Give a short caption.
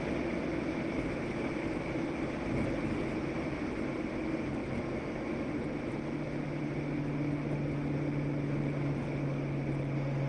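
Toyota pickup truck driving at speed: steady engine note under loud road and wind noise.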